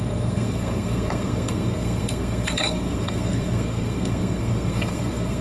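Scattered small clicks and ticks as electrolytic capacitors' wire leads are pushed into a circuit board and handled, over a steady low hum.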